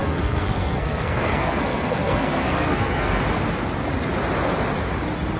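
Sea washing against the rocks of a small harbour, a steady rush.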